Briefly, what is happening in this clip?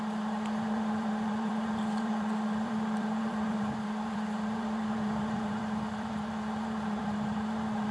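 A steady machine hum, with a few short, sharp clinks of metal scattered through it.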